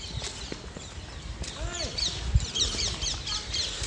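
Small birds chirping outdoors: a rapid series of short, falling high chirps that sets in about halfway through, over a faint open-air background.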